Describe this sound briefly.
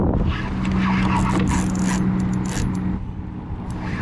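Spinning reel working against a large barracuda: repeated bursts of a raspy, zipper-like whirring as line is reeled and pulled.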